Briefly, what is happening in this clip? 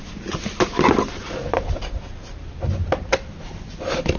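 Hands handling the paper wrapping and light plastic and card parts of a small model garage diorama: rustling, scraping and scattered small clicks.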